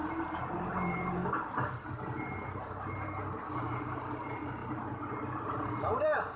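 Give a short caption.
Toyota 5-ton forklift engine running at a steady idle.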